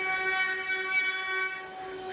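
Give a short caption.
Spindles of an eight-head, four-axis CNC router running with a steady high whine while carving wood.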